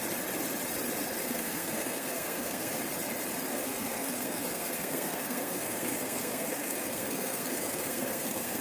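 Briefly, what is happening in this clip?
Sawmill machinery running steadily, a continuous mechanical hum with a few held tones and no breaks.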